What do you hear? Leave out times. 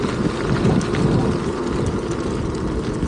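Wind buffeting the camera microphone from riding an electric unicycle, a loud, steady low rumble with gusty swells.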